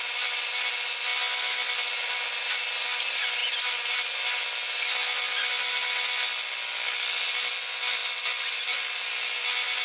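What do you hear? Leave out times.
Vertical belt sander running with a steady motor hum.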